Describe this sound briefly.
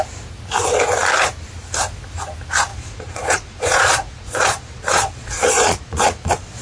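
Fingers brushing loose model-railway ballast grit into place along the track.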